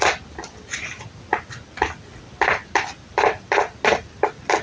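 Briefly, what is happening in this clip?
White plastic spoon stirring glue and shaving cream in the plastic bottom of a crayon box.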